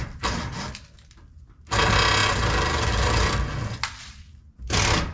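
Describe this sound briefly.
A person moving under a rusted sheet-metal generator housing. There are a few short rustles and knocks.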